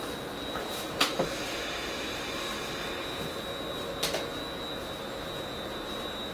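Steady background hiss with a faint high whine, broken by two light pairs of knocks, about a second in and again about four seconds in.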